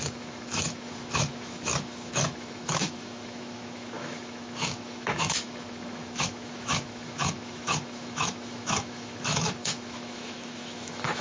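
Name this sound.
scissors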